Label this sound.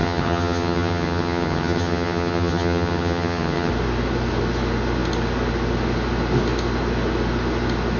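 computer clicks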